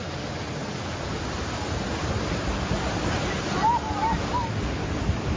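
Water rushing and splashing around a raft on a river rapids ride, a steady noisy wash. A few short high voice sounds come in about three and a half to four and a half seconds in.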